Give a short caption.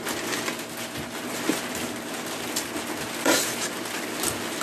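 Metal spoon clinking against a stainless steel bowl as fresh cheese curd is scooped out into a plastic cheese mould.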